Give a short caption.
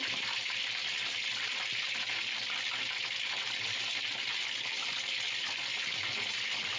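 Chicken pieces deep-frying in hot oil in a wok, with a steady sizzle full of fine crackles.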